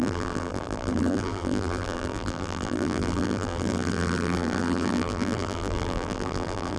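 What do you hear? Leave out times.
Enduro motorcycle engine ridden hard off-road, revs rising and falling with throttle and gear changes.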